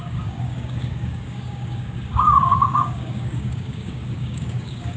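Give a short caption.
Zebra dove cooing.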